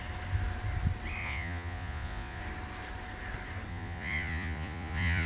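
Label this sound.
bird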